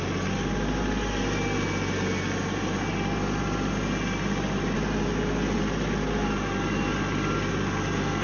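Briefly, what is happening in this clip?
Compact loader tractor's engine running steadily.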